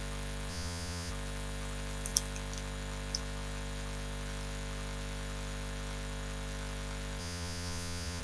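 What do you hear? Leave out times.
Steady low electrical hum in the recording.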